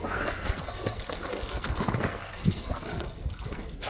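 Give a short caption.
Water splashing around a kayak while a snakehead is brought to the landing net.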